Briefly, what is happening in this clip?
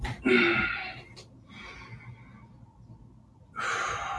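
A person breathing out audibly during a relaxation pause: a few short breaths and soft bumps early on.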